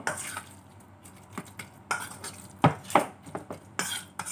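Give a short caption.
Metal spoon stirring minced pork and onion mixture in a stainless steel mixing bowl.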